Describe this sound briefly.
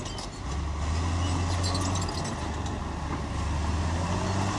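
Small crawler bulldozer's diesel engine running under load.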